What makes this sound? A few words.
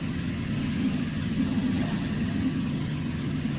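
pump engine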